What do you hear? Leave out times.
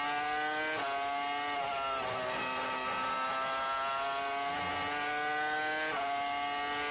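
Sauber's Ferrari 3.0-litre V10 Formula 1 engine at racing speed, heard onboard: a high scream that climbs through the gears with quick upshifts, each a sudden drop in pitch.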